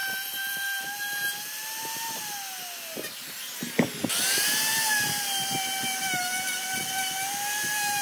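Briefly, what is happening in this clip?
An electric power tool's motor whining steadily at a high pitch, wavering slightly as the load changes.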